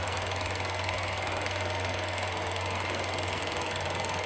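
Honeywell Elmo FP8-C Dual 8 film projector running steadily with an even mechanical hum, its dial set to still-frame projection.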